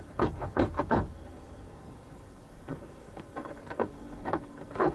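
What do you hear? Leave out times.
Irregular clicks, knocks and rattles of plastic gauge cluster trim being handled on a 1991 Miata dashboard.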